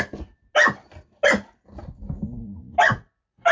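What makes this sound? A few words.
dog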